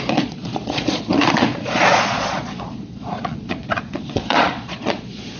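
A VHS cassette and its box being handled: a string of sharp clicks and knocks of plastic, with a rustling slide about one and a half seconds in as the cassette comes out of the box, and the loudest knock near the end.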